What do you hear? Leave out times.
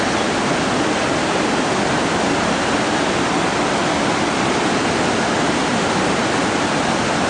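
Waterfall on a mountain stream.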